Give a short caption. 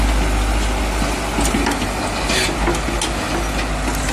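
Diesel engines of a Hyundai crawler excavator and a farm tractor running steadily, with scattered knocks and clanks as the excavator works soil into the trolley.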